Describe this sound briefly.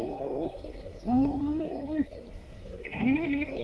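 Birds calling in open countryside: scattered chirps and trills.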